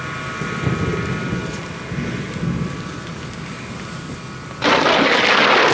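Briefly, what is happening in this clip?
Thunderstorm.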